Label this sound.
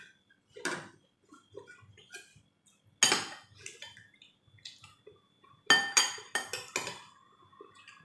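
cutlery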